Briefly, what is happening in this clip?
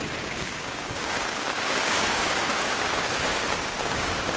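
Heavy rain falling on a nylon tent fly, heard from inside the tent, loud and steady.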